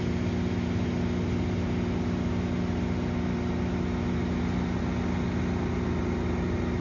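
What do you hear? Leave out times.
Large machinery engine running steadily at a constant pitch.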